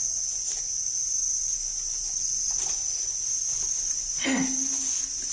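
Steady high-pitched chirring of insects in the background, with one short, sudden, louder sound about four and a half seconds in.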